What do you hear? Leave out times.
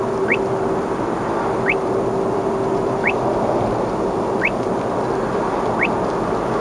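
Uniden R7 radar detector sounding its Ka-band alert.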